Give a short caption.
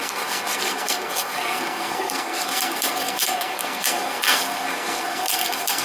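Knife cutting through a red sea bream on a plastic cutting board: irregular sharp clicks and scrapes as the blade works along the fish.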